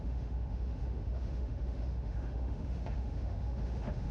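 Volvo B7TL double-decker bus's six-cylinder diesel engine running while the bus is under way, heard on board as a loud, steady, deep rumble. A couple of brief sharp knocks come about three and four seconds in.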